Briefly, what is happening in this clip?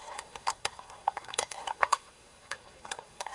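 Thin aluminium drink can being scraped and torn open with the back of a knife blade.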